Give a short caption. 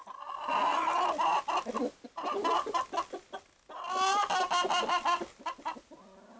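A flock of backyard chickens clucking and calling in several long bouts, some with quick runs of repeated notes.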